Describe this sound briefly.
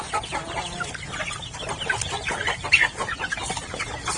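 A flock of chickens and chicks clucking and cheeping as they feed, over a patter of small clicks.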